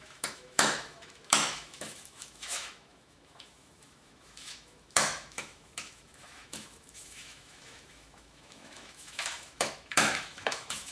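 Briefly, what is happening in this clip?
Hammerstone striking a small flint core held on a stone anvil in bipolar knapping.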